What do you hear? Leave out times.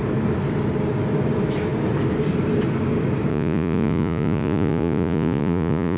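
Steady low cabin roar inside an Airbus A220-100, the noise of airflow and its two Pratt & Whitney PW1524G engines, at an even level.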